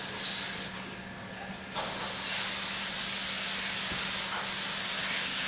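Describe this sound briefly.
Water spray from a hand-held spray gun hitting a screen-printing screen inside a washout booth, rinsing off degreaser. A couple of knocks come first.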